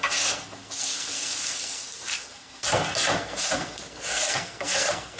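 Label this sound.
wood scraper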